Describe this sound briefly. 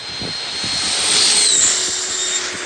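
Electric go-kart with two Castle 2028 800kv brushless motors accelerating hard.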